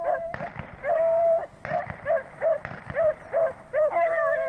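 Beagle baying on a rabbit's trail: a few drawn-out howls, then a run of short, choppy bay notes at about three a second. Three sharp snaps cut in along the way.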